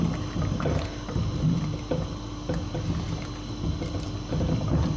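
Wooden ladle stirring thick, cooked moong dal in a clay pot: wet sloshing with a few light knocks of the ladle against the pot.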